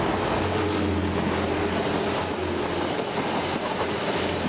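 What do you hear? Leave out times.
A Trenitalia Minuetto diesel multiple unit running into the station, its diesel engines giving a steady low drone as it draws close.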